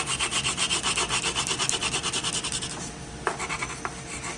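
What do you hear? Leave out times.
Yellow-green wax crayon scribbled rapidly back and forth on paper, a faint, quick rhythmic rubbing with a couple of brief lulls.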